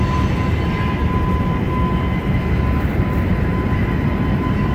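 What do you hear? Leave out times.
Steady mechanical drone: a low rumble with a constant high-pitched whine over it, unchanging throughout.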